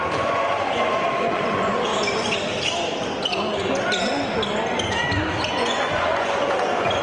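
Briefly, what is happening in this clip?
Live sound of a basketball game in a gym: a constant hubbub of crowd voices, with the ball bouncing on the hardwood floor and short squeaks scattered through.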